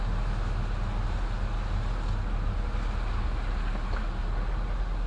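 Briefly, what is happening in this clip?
Car driving on wet city streets, heard from inside the cabin: a steady low rumble of engine and tyres with a hiss of tyres on the wet road and scattered light clicks.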